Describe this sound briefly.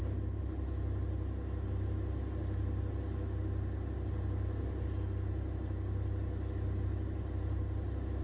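Heavy diesel engine running with a deep, steady drone, heard from inside a vehicle cab.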